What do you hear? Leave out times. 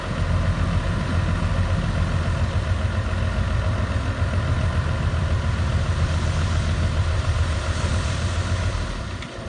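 Diesel engines running steadily: a Komatsu D31P crawler bulldozer idling close by while a dump truck behind it raises its tipper bed.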